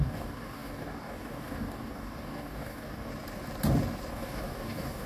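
Diesel truck engines idling in a stalled queue, a steady low rumble. A small thump comes just under half a second in, and a short, loud knock about three and a half seconds in.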